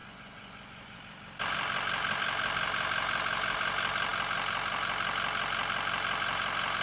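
Ford's engine idling steadily after being restarted. Nearly one and a half seconds in it becomes much louder, heard up close under the open hood, with a fast, even ticking clatter, and it seems to be running okay.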